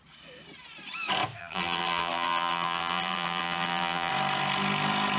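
A power drill driving a screw into a 2x6 framing board. It whines up in pitch about a second in, then runs loud and steady under load for about four seconds and stops near the end.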